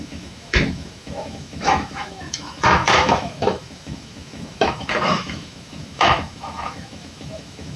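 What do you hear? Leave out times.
Scattered knocks and clatters of small objects being picked up and set down.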